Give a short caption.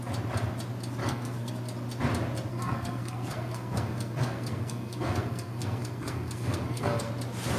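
Steady, evenly spaced ticking over a low, even hum.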